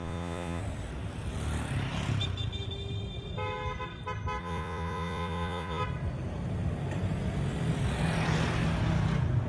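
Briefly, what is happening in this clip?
Street traffic.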